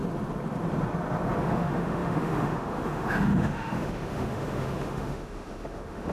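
Cabin noise inside a Tesla Model 3 Dual Motor Long Range accelerating out of a corner: a steady rush of road and tyre noise, with a brief louder thump about three and a half seconds in.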